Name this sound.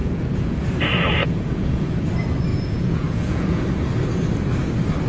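freight train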